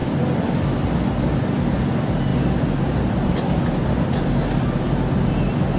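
Steady mechanical hum and hiss that does not change, with a few faint ticks about halfway through.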